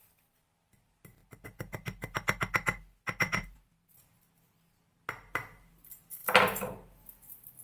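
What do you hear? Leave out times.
Small hammer striking a riveted chainmail ring on a steel block, setting its rivet.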